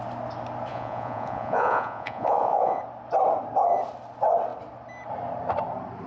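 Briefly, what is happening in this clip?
A dog barking repeatedly in short bursts, in several runs with pauses between, over a steady low hum.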